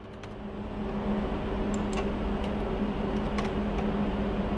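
A few scattered computer keyboard keystrokes as numbers are typed into a field, over a steady background hum that swells during the first second.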